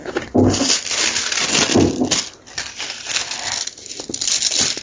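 Thin holographic transfer foil sheet crinkling and rustling as it is handled and pressed onto the adhesive foil-art card, in irregular bursts that are loudest near the end.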